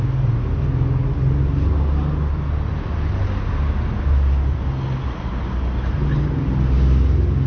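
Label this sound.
vehicle engine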